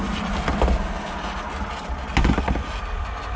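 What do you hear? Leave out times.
Handling noises of hand wiring work: scattered clicks and knocks of tools and wires.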